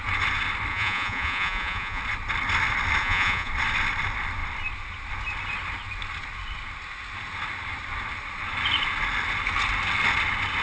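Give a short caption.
Wind rushing over the microphone of a camera riding on a road bicycle in a moving pack, with low rumble from the road, as a steady hiss that swells and eases in loudness.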